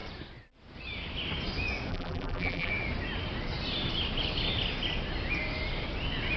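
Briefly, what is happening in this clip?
Several songbirds singing and calling at once, many short chirps and warbles, over the steady hiss of a trail camera's microphone.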